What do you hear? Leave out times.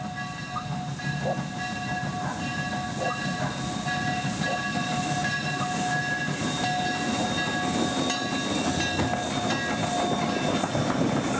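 Steam locomotive working a passenger train: a rhythmic exhaust beat as it pulls away.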